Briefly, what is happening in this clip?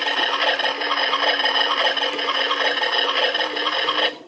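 Toy washing machine's small battery-powered motor running, turning the plastic drum with doll clothes inside.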